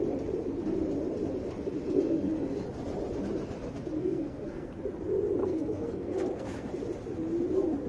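Domestic pigeons cooing, the low calls overlapping without a break.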